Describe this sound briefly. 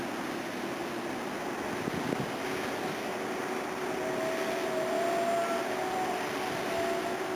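Steady wash of distant road traffic heard from high above the streets.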